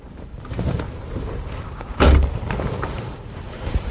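A single sharp knock about two seconds in, amid faint handling rustle: the roller blind's end stop being pressed down hard into the slot of its wall bracket to secure it.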